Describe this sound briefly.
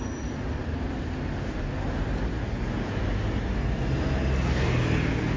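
Road traffic on a busy city street: vehicle engines running and passing in a steady rumble.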